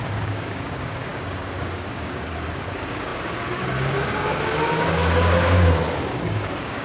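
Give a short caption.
A road vehicle passing by.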